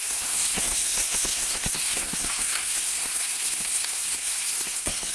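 Diced onion and curry leaves sizzling in hot oil in a kadai: a steady hiss dotted with many small crackling pops.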